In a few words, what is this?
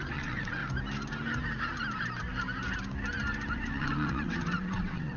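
goose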